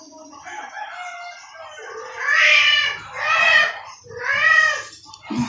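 Very young kitten mewing: a few faint cries, then three loud high-pitched mews about a second apart, each rising and then falling in pitch. These are the cries of a hungry kitten, only two to three weeks old, taken from its mother.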